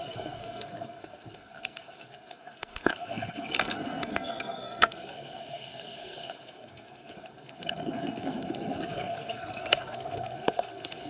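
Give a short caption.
Underwater sound of a scuba diver.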